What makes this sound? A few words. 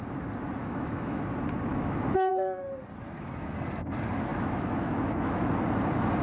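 diesel locomotive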